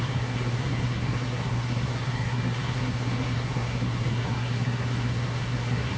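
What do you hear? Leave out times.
A steady low mechanical hum from a running motor or fan, unchanging throughout.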